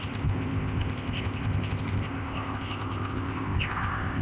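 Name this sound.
bluebird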